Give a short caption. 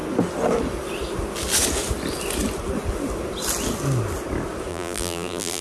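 Honeybees buzzing around an opened nucleus hive box while its frames are lifted out: a faint steady hum with individual bees droning past the microphone, their pitch rising and falling as they pass. A few soft rustles come through as well.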